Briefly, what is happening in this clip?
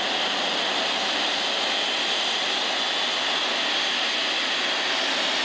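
Boeing 777-300ER's GE90-115B turbofan engines running as the airliner taxis slowly: a steady jet rush with a thin, high steady whine over it.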